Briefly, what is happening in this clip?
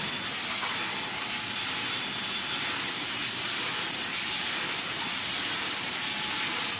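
GUANGYA dual-press hot foil stamping and die-cutting machine running in production, its automatic sheet feeder taking boards off the stack: a steady, even hiss of machinery.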